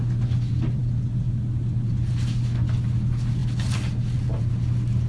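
Steady low hum and rumble in the recording, unchanging throughout, with a couple of faint soft rustles about two and a half and four seconds in.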